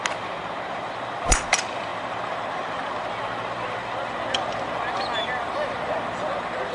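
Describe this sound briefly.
A fairway wood striking golf balls off range turf.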